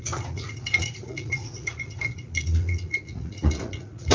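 Light clicking and ticking, about three ticks a second, with two sharper knocks near the end as a glass jar mug is lifted from the table, over a steady low hum.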